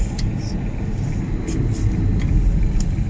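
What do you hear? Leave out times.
Steady road and engine rumble of a moving car, heard from inside the cabin.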